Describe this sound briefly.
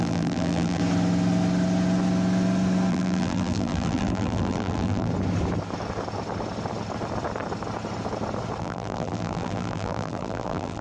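A vehicle driving on a gravel road.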